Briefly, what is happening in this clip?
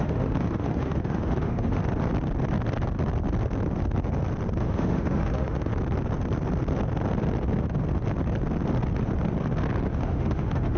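Indian Springfield motorcycle riding at a steady speed: wind rushing over the microphone, with engine and road noise beneath it.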